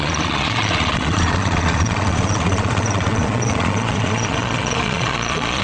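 An engine running steadily with a low hum, with a faint high chirp repeating a few times a second.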